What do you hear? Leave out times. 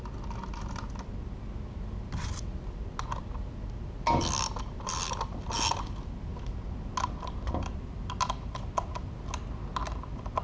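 Irregular metallic clicks and knocks of bolts being fitted and tightened with a wrench on a winch and its steel mounting plate.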